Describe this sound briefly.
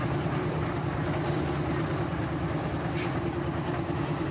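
Concrete mixer's engine running steadily at a constant speed, with a few faint clicks over it.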